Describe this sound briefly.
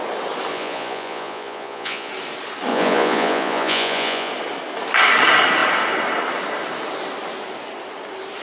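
Ice hockey goaltender's skate blades and leg pads hitting and scraping across the ice as the goalie drops into and pushes out of the reverse-VH post position.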